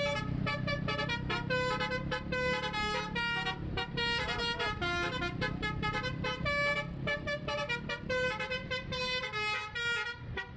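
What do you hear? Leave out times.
Tour bus's basuri telolet horn playing a fast tune of short, stepping notes without a break, over the low rumble of the bus engine.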